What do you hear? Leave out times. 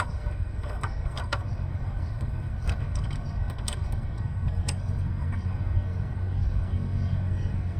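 Ratchet and socket working bolts on a Briggs & Stratton Classic lawnmower engine: short metallic clicks and clinks at uneven intervals as the tool is turned and handled.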